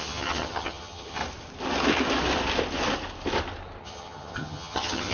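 Ice cubes poured from a plastic bag into RTIC 45 and Patriot 50 quart hard coolers, clattering and rattling against each other and the plastic walls, with the bag crinkling. The pours come in several spells with short pauses between them.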